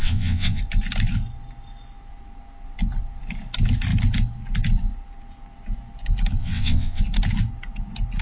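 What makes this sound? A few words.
keyboard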